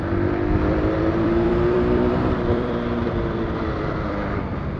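Motorcycle engine of a Mondial 125 KT running under way, its pitch rising over the first couple of seconds as it accelerates to get past, then easing off and dropping toward the end.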